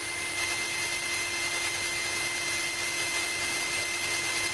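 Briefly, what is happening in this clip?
Genesis cordless drill running steadily at an even speed, its bit grinding into a glass bottle under a trickle of cooling water from a garden hose.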